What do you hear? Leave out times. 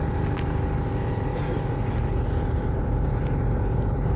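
Steady hum of a running motor over a low rumble.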